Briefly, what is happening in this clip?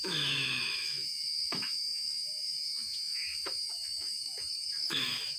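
Crickets chirping steadily in a high, even drone.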